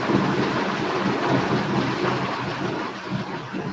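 Steady rushing hiss of background noise on a video-call microphone, slowly fading away.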